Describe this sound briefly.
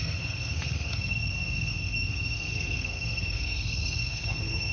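Steady high-pitched insect drone, one unbroken tone with a fainter higher one above it, over a constant low rumble.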